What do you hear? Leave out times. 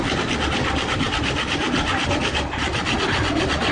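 Gloved hand pressed against an areca palm root vase spinning on a wood lathe, sanding or rubbing the wood: a steady rasping rub with a fast, even pulse, and the lathe motor running underneath.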